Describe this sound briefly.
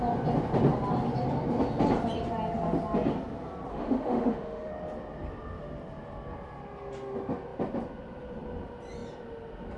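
Interior running sound of a JR E217-series motor car with a Mitsubishi IGBT VVVF inverter.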